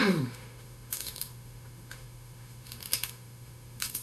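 Shell of a cooked shrimp being peeled by hand: short bursts of crackling and tearing, about four clusters roughly a second apart, over a steady low hum. A brief falling vocal hum comes just at the start.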